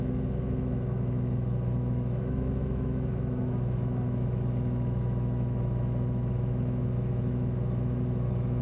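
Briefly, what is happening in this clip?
Kubota KX018-4 mini excavator's diesel engine running steadily at working speed while its arm digs out and lifts an azalea bush by the roots.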